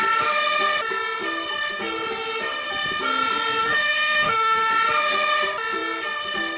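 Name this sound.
fire engine siren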